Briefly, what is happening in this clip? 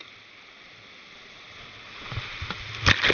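Creek whitewater rushing past a camera on a whitewater canoe running a rapid.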